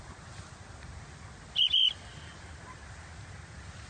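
Two short, loud, high whistles about two seconds in, the second slightly longer, over a steady low rumble of wind.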